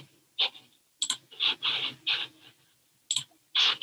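Scattered clicks from a computer mouse and keyboard: sharp double clicks about a second in and again after three seconds, among softer taps, with a louder one near the end.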